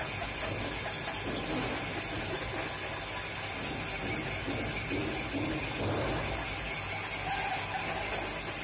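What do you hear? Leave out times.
Cordless drill running a hole saw bit, grinding steadily through very hard ceramic wall tile, slow going because the tile is so hard.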